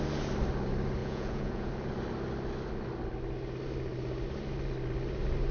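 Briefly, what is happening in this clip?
Jeep Cherokee XJ engine revving under load as the Jeep drives through deep mud, the revs rising and falling, with mud and water splashing off the tyres and underside.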